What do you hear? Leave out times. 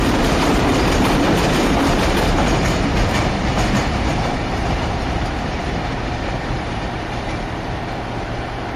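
Empty covered steel wagons of a freight train rolling past at speed, wheels clattering and clicking over the rail joints.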